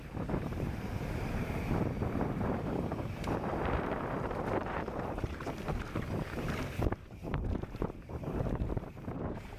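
Wind rushing over the camera microphone as a mountain bike descends a dirt trail, with the tyres rolling over the ground. A cluster of sharp knocks and rattles comes in the second half as the bike runs over rough, stony ground.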